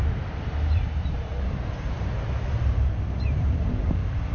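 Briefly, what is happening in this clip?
Road traffic passing through an intersection, engines running over a low rumble, with wind buffeting the microphone.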